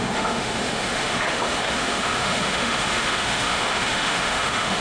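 Food sizzling in a frying pan on a gas stove, a steady hiss that grows a little fuller after about two seconds, with a few light clicks of a utensil against a plastic container early on.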